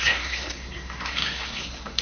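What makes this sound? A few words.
water splashing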